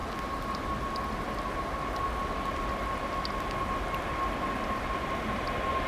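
Airbus A380 jet engines at takeoff thrust: a steady roar with a thin steady whine running through it, growing slightly louder near the end.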